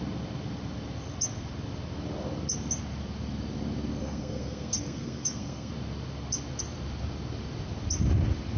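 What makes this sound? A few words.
cardinal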